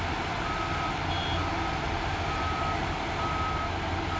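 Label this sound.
reversing alarm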